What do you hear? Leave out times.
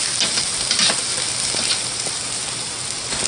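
Steak sizzling on a wire grill grate over campfire coals, with crackling and sharp clicks from the fire and the metal tongs.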